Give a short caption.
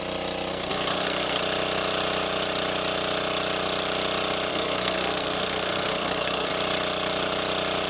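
Small engine-driven water pump running steadily, a continuous drone. Its pitch and loudness jump abruptly several times.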